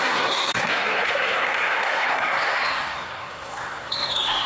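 Spectators clapping and calling out after a point in a table tennis doubles match, fading away after about three seconds. About four seconds in, the next rally begins: the ball pings sharply off bats and table.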